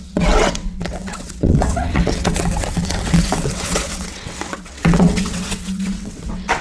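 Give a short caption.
Plastic shrink wrap being peeled, crinkled and rubbed off a small cardboard trading-card box, with a few light knocks as the box is handled and set down.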